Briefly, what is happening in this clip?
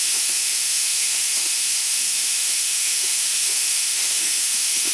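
Peanut butter and banana sandwich deep-frying in a pan of hot oil: a steady, even sizzle.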